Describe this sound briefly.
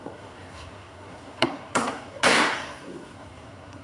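Hammer blows on a pry bar set against a minivan sliding door's center hinge pin, driving out the serrated pin: sharp strikes in quick groups of two to four with pauses between. The pin is stubborn and still not budging.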